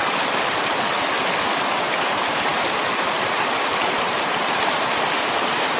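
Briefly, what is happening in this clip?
Small brook rippling and gurgling over rocks and fallen wood, a steady rushing of running water.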